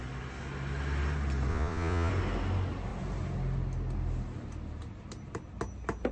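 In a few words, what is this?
hammer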